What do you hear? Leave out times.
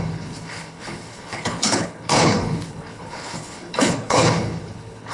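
Garage door torsion spring being worn a turn at a time with steel winding bars.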